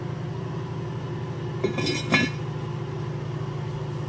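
Enameled cast-iron lid set down onto a Le Creuset Dutch oven: a brief knock and clatter of metal on metal about two seconds in, the last clink the loudest. A steady low hum runs underneath.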